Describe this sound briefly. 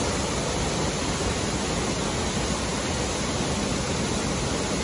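Burney Falls, many streams of water falling down a cliff into a plunge pool: a steady, even rush of falling water.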